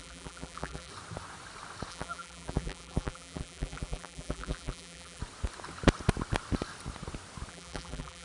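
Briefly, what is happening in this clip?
Kayak being paddled: water splashing and lapping around the hull of an Oru folding kayak.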